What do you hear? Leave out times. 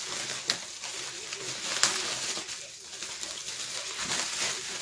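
Rustling and crinkling of a woven plastic sack being cut and pulled open by hand, with a few small clicks.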